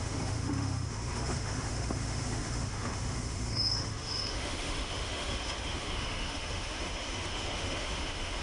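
Adventure motorcycles riding fast on a gravel forest track, heard from onboard: steady engine drone mixed with wind and tyre noise. The sound changes about halfway through as a second bike's onboard sound takes over.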